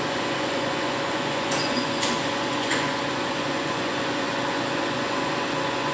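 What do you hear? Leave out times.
A truck-mounted loader crane's machinery hums steadily, broken by a dozen or so short metallic clinks from the lifting chains being handled.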